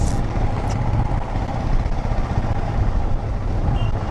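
Motorcycle running as it is ridden slowly, a steady low rumble with a faint steady tone above it.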